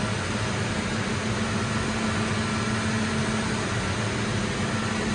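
Develon DX380 excavator's common-rail diesel engine running steadily at raised revs with its hydraulics loaded.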